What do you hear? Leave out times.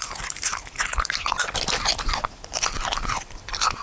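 A corgi chewing hand-fed raw meat: a dense run of crunchy, crackling chews and bites, with a few short pauses between mouthfuls.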